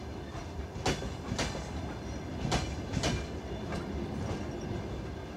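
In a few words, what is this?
train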